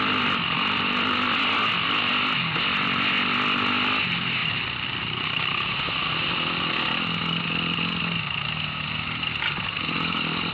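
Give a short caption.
Off-road dirt bike engines running loud, revving up and down over and over, with the pitch rising and falling.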